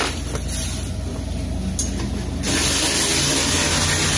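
A brief clatter right at the start, then a loud, steady hiss lasting about two seconds from a little past halfway, which then cuts off.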